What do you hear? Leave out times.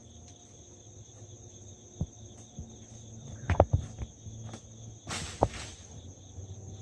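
A steady high chorus of crickets, with irregular crunches of footsteps in dry leaf litter.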